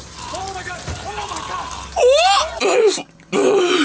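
A man's loud wordless exclamations of shock, with sweeping pitch, starting about halfway through and again near the end. Before them there are quieter voices over a low rumble, which stops shortly after the first exclamation.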